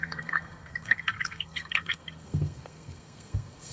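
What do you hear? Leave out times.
Watercolour brush swished in a jar of rinse water, a run of small drips and splashes.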